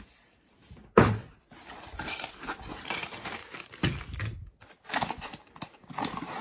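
Cardboard and plastic packaging being handled: rustling and crinkling, with a couple of sharp knocks and a run of small clicks as the cardboard insert and plastic parts are moved about.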